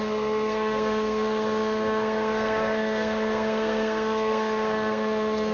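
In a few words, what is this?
RC plane motor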